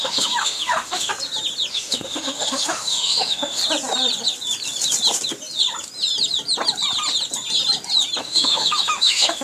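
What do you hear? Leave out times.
Chicks peeping nonstop in rapid high chirps, with hens clucking in lower, scattered calls underneath.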